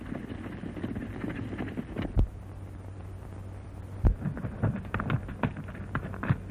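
A horse galloping on a dirt trail, a rapid, irregular run of hoofbeats over the hiss of an old optical film soundtrack. Two heavier thumps stand out, about two and a half seconds in and again a couple of seconds later.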